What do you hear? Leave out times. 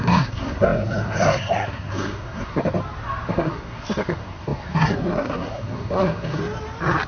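Macaques calling.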